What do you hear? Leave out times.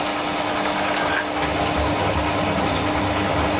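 Predom Westa 85 front-loading washing machine in its wash cycle, the motor turning the drum and tumbling wet, foamy laundry.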